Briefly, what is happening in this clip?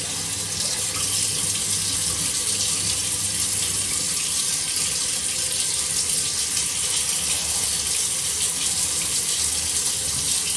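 Shower water running steadily, spraying and splashing.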